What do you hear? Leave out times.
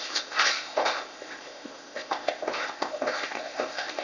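Spoon stirring in a plastic mixing bowl: irregular scraping with sharp knocks against the bowl's sides, mixing in instant pudding.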